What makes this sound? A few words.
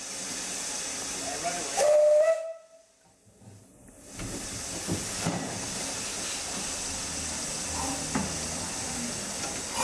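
steam locomotive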